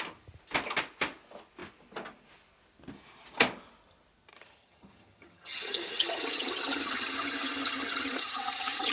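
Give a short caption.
Scattered soft knocks and clicks.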